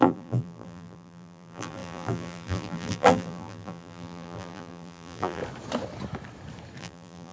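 Microphone handling noise: scattered clicks, knocks and rustles as a microphone is fiddled with, the loudest knock about two and a half seconds in.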